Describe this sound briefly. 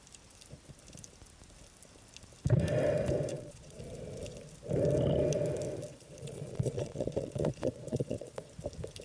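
Underwater sound picked up by a camera in the sea.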